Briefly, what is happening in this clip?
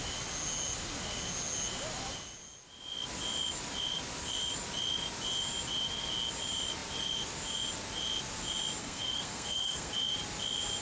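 Insects chirping in the summer field.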